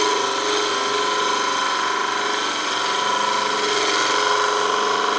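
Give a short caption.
Wood lathe motor running with a steady whine while a freshly sharpened bowl gouge cuts a very dry elm bowl.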